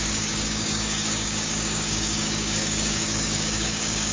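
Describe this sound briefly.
Fishing boat's inboard engine running steadily under way, with the rush of the wake and wind.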